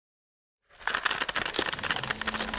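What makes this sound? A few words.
ambience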